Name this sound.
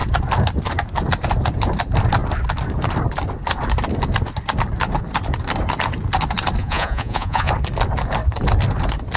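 horse hooves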